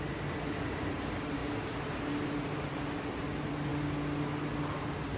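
Steady mechanical hum with a low tone and an even rushing noise from a rubber-tyred medium-capacity metro train standing at the platform with its doors closed.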